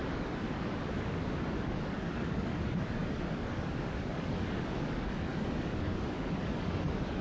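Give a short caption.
Ocean surf breaking on the beach with wind rushing over the microphone, a steady wash of noise.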